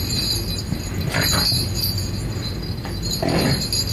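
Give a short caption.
Plastic clamshell treat-puzzle toy knocking and rattling as a dog's nose pushes it across carpet, in a few separate knocks.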